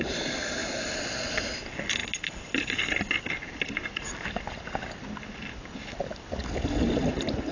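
Scuba diver breathing underwater through a regulator: a hissing inhalation from about half a second to one and a half seconds in, then exhaled bubbles crackling and popping, with another low bubbling exhalation near the end.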